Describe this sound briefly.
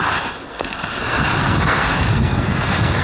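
Skis scraping and hissing over snow on a downhill run, with wind buffeting the microphone.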